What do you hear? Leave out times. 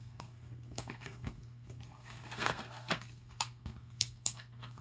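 Hands handling a plastic dinosaur action figure and its cardboard and plastic packaging: scattered small clicks, taps and rustles.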